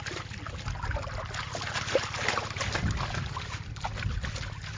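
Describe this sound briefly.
Shallow muddy water splashing and trickling in many quick small splashes, from a mass of catfish wriggling in a trough and water being scooped out of it by hand.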